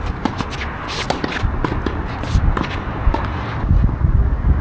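Tennis ball struck by rackets during a doubles rally: a few sharp pops, the loudest just over a second in, with faint footsteps on the court between them.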